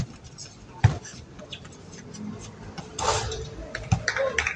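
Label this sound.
basketball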